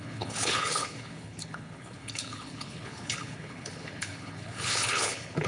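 Fresh pineapple bitten and chewed close to the microphone, with wet biting and chewing noises and small clicks; the loudest bites come about half a second in and again near the end. A steady low hum runs underneath.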